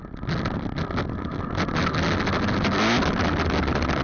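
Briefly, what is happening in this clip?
Dirt bike engine ridden hard and very loud, close to the microphone and crackling with distortion.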